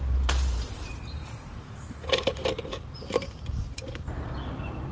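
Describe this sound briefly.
Freshly picked oranges knocking against each other and a plastic basket.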